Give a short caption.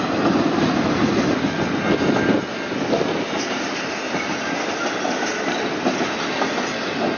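Double-stack intermodal freight train passing close by: steel wheels clacking over the rails and the well cars rattling steadily.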